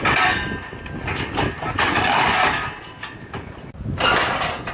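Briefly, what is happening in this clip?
Galvanised steel cattle crush clanging and rattling as a cow moves through it, knocking the steel floor and gates.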